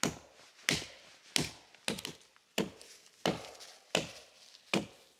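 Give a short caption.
Axe chopping wood.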